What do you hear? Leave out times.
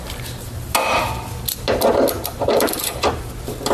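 A 3/8-inch ratchet with a 13 mm socket clicking in short runs as it breaks loose the bolts on the rear subframe plate. There are a few louder knocks of metal on metal.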